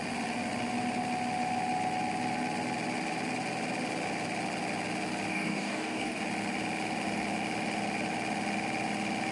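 Sun distributor tester's motor and original belt drive running steadily, spinning a 1967 Oldsmobile 442 distributor, with a steady machine hum and whine. Its pitch edges up slightly as the test speed is slowly raised toward 900 rpm for the centrifugal advance check.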